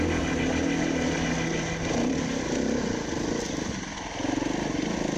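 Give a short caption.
KTM dirt bike engine running at trail speed, its pitch stepping up and down as the throttle is opened and closed.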